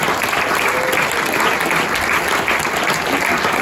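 Theatre audience applauding, a dense, steady patter of many hands clapping.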